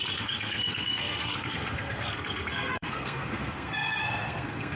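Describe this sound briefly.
Busy city traffic around a bus stand: the engines of buses and other vehicles run steadily, and horn toots come through several times.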